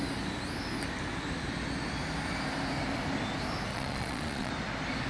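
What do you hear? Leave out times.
Small Turbo Tech Star toy drone in flight: its motors and propellers give a high whine whose pitch wavers up and down, over steady background noise.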